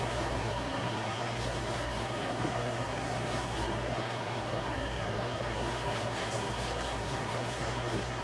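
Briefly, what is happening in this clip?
Steady low machine hum, like a motor running nearby, with faint rubbing of a rag wiping linseed oil onto an oak paddle and a couple of small knocks.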